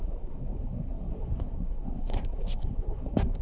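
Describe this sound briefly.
Hands handling a new faux-leather shoulder bag: light rustling of the stuffing inside and scattered small clicks and taps.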